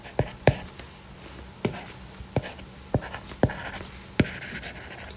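A stylus writing on a tablet's glass screen: a string of irregular sharp taps as the nib touches down, with short scratching strokes between them.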